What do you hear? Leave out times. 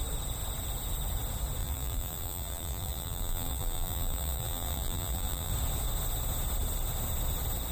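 A steady chorus of crickets chirping, over a constant low rumble.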